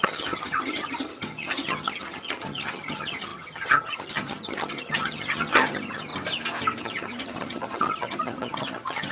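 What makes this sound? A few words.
chicken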